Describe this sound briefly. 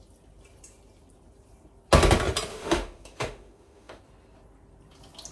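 Water poured from a stainless steel pot through a plastic colander into a steel sink, draining rice vermicelli. Several loud clunks and clatters follow as the pot and colander knock against the sink and each other.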